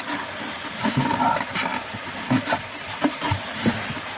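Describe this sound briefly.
Steady hiss with a few scattered clicks.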